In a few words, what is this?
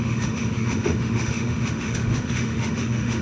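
hum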